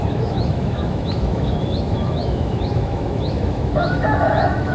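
Outdoor ambience with a steady low rumble, over which a bird repeats short, high, rising chirps about twice a second. A louder animal call joins about four seconds in.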